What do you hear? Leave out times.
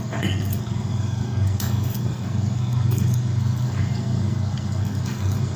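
A person eating Indomie instant noodles: faint wet slurping and chewing, with a few brief light clicks of forks against the plate, over a low steady hum.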